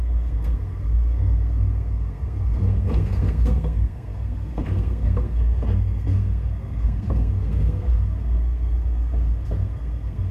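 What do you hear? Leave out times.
Skyrail suspended car running along its overhead guideway: a steady low rumble, with a few short clatters.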